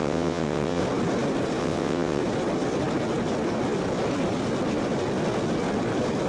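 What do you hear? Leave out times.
Steady rushing water: an even, unbroken noise that does not change.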